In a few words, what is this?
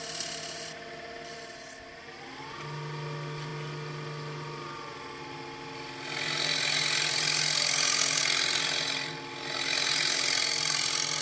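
wood lathe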